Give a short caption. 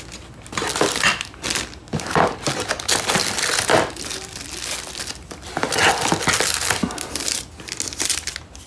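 Clear plastic packaging bags crinkling and rustling in irregular bursts as accessories are handled and unwrapped.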